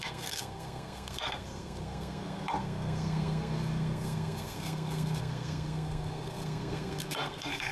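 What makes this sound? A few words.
clinking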